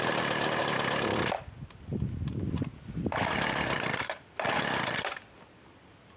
Sound effects > Other mechanisms, engines, machines
Poorly running hedge trimmer. Recorded with my phone.